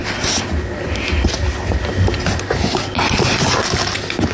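Burmese kittens moving about inside a cardboard box: scattered light taps, scratches and rustles of paws on the cardboard and soft bedding.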